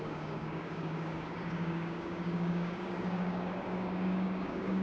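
An engine running with a steady hum that rises slowly in pitch, over a background of noise.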